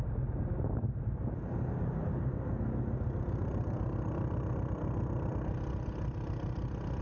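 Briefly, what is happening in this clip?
Motorcycle engine running steadily while riding, a dense low rumble with wind on the microphone.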